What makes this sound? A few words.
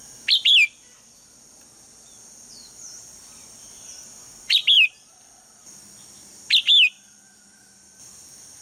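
bulbul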